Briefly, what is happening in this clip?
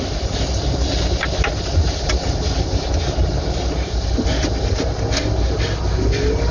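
Insulation batts being handled and pushed into a timber wall frame: scattered short knocks and scuffs.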